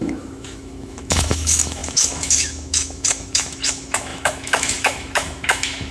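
A run of light, evenly spaced clicks, about three a second, starting about a second in, over a faint steady hum.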